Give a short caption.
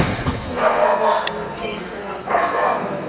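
A small dog barking among people's voices.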